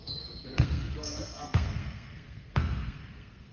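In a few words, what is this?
basketball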